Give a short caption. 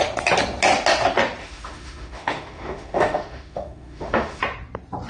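Plastic blister packaging of a toy monster truck being pried and torn open by hand: irregular crinkling, crackling and snapping of stiff plastic and cardboard.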